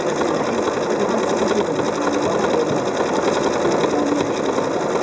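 Janome Horizon sewing machine running steadily, its needle stitching rapidly as it free-motion quilts fabric on a quilting frame.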